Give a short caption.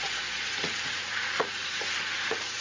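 Shredded chicken and diced vegetables sizzling in a frying pan while being stirred with a spatula, with about half a dozen scattered knocks of the spatula against the pan.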